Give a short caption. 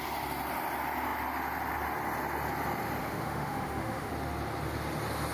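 SNCF TER Normandie regional multiple unit's engines running steadily at the platform.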